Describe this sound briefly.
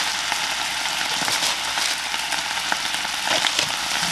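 Food sizzling in a nonstick frying pan as it is stirred with a wooden spoon.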